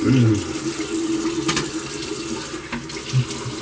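Water running from a tap into a sink, with a couple of brief clicks.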